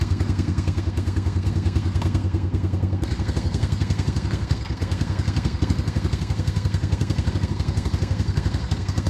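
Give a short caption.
Honda ATC 250ES Big Red three-wheeler's air-cooled single-cylinder four-stroke engine idling steadily with even, rapid exhaust pulses. It has just been started for its first run after a clutch, clutch springs and one-way bearing rebuild, and is running to check the new case gasket for oil leaks.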